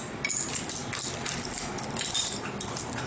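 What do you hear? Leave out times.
Hardened almond caramel brittle being broken apart by hand on a marble counter: an irregular run of crisp snaps and clicks as the sugar sheet cracks and the shards clink and scrape against the stone.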